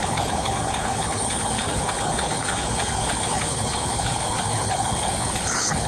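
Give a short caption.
Cincinnati universal tool and cutter grinder being cranked by hand through its vertical travel: faint scattered ticks from the feed mechanism over a steady hiss.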